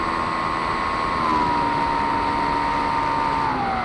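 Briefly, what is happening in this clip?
3542 brushless motor and pusher propeller of a Zeta Phantom FX-61 flying wing, heard through the on-board camera over rushing air.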